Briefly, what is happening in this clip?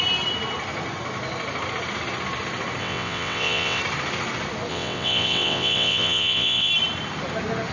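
Vehicle horns sounding in short blasts, four or so.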